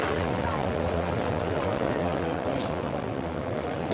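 A field of dirt-track modified race cars running together on the track, a loud, steady engine noise with no single car standing out.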